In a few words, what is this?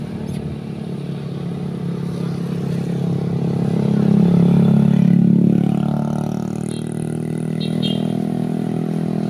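road traffic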